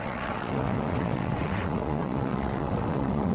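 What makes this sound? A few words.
jet aircraft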